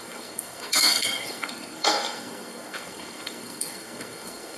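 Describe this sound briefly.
Spoons and forks clinking and scraping on ceramic dinner plates during a meal: a scattering of sharp clicks.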